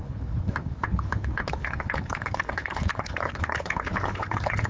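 Applause: a few scattered hand claps about a second in, quickly building into steady clapping from a small group.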